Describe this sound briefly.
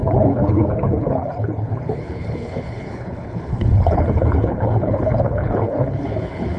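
Scuba diver breathing through a regulator underwater.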